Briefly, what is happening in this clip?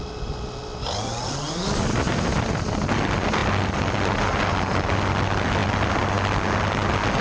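A drone's electric motors and propellers, heard from the drone's own camera.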